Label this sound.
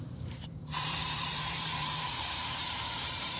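aerosol spray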